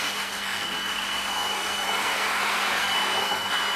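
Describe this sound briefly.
Pet force dryer (high-velocity blower) starting up.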